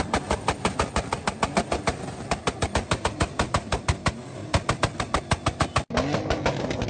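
A car engine making a rapid, even stutter of about six sharp pulses a second, with a brief break about six seconds in.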